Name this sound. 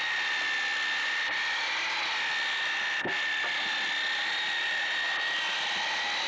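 power tool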